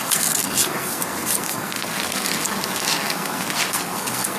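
Rubber-gloved hands pressing and rubbing roofing felt down onto its glue: a scratchy rustle of many quick ticks and crackles, the gloves dragging over the felt's gritty surface.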